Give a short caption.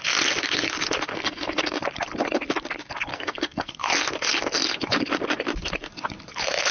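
Close-miked crunchy biting and chewing of crispy fried rolls, the crisp coating crackling in repeated louder bouts. The audio is sped up to double speed.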